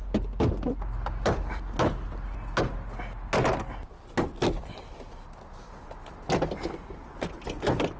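Plastic interior trim panel of a 2018 Subaru Impreza being pried and pulled off: a run of irregular sharp clicks and knocks as its clips pop loose and the panel rattles against the body, loudest a little under three and a half seconds in.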